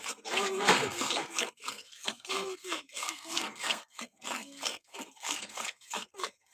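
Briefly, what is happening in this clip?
Hand-milking of a cow.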